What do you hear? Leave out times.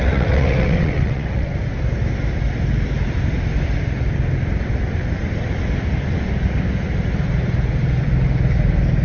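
Road traffic on a rain-wet city street: cars and a motorbike passing in a steady low rumble.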